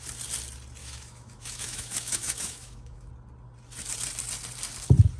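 Three bursts of crinkly rustling, each about a second long, followed by a single dull thump about five seconds in.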